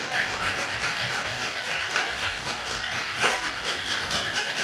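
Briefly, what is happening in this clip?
French bulldog panting fast and steadily, a rapid run of hissing breaths.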